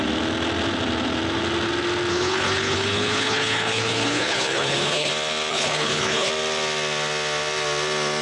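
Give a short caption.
Pro Stock 4x4 pickup's carbureted big-block V8 at full throttle pulling a weight-transfer sled.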